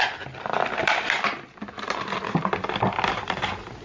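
Clear plastic clamshell fruit container crackling as it is handled and turned in the hands, with a few sharp clicks of the plastic.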